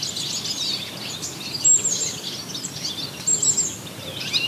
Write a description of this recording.
A lot of city noises (cars, trains, planes, chainsaws, walkers) and behind the hurly-burly, a colony of Redwing, migratory birds, making a stop into this small pines forest.